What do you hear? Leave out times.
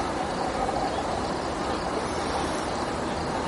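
Steady outdoor background noise: an even hiss with no distinct bird calls.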